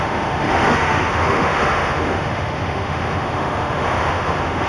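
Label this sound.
sea waves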